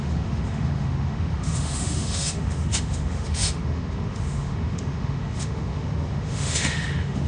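Low steady background rumble with a few soft brushing sounds and a light tick, a hand moving over the wallpaper seam.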